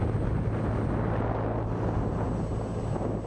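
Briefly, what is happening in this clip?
A model jet's 50-pound-thrust turbine engine, recorded by a microphone on the aircraft, with a high whine and rushing air as the jet rolls along the runway.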